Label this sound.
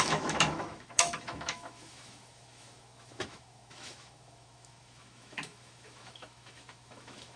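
closet door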